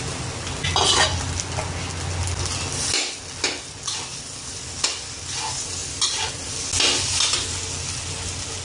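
Metal spatula scraping and clacking against a stainless steel wok while stir-frying rice with scrambled egg, over a light sizzle. The sharp scrapes come irregularly, several in a row.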